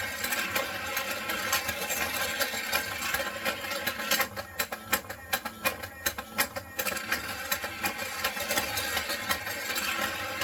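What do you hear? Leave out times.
Puppy race toy track running: its small electric motor whirring steadily under rapid plastic clicking and clattering from the gear-driven lift that carries the puppy figures up to the slide.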